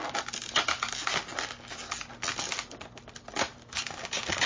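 Clear plastic blister packaging crinkling and crackling in irregular bursts as hands flex and pry it open.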